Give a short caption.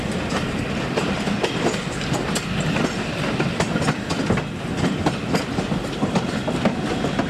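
A train's coaches running steadily along the rails: a continuous rumble with a rapid clatter of wheels clicking over the rail joints.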